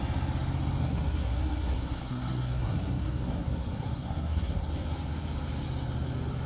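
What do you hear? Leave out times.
Diesel freight locomotive passing under power, its engine a loud, steady deep drone.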